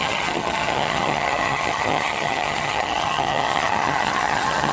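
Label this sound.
steam locomotive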